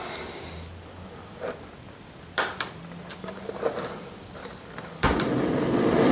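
Cheap canister camp stove (a knockoff of the Pocket Rocket) being fitted and lit: a few sharp clicks and light knocks as it is handled. About four and a half seconds in, a sharp click as the burner lights, then the burning gas hisses steadily.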